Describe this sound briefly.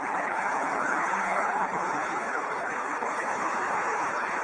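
Steady city traffic: cars passing on a wet road, a continuous hiss of tyres on water with engine noise underneath.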